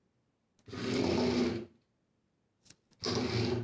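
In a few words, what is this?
toy car motor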